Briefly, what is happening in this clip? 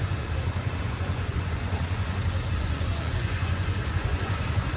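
A motor vehicle engine running steadily, a low rumble with a fast flutter.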